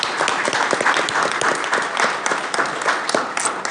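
A little round of applause: a roomful of people clapping by hand, thinning out near the end.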